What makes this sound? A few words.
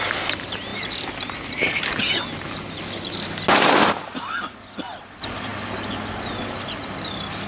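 smoke grenade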